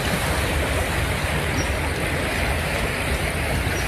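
Mountain valley stream rushing steadily, a loud even wash of flowing water.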